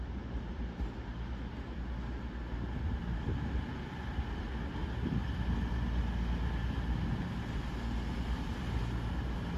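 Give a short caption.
Train at a station platform: a steady low rumble with faint held whining tones, growing gradually louder.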